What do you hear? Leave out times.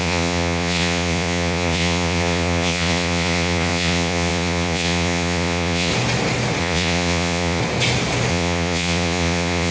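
Small offset printing press running with a steady hum.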